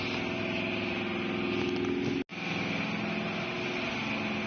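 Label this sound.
machine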